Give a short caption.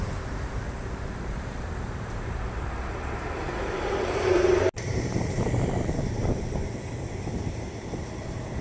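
Street traffic noise: a steady wash of passing road vehicles.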